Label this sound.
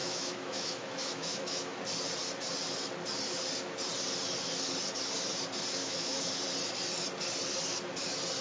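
spray paint can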